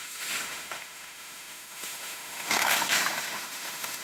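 Dry bamboo and brush crunching and snapping, with a loud cluster of cracks about three seconds in.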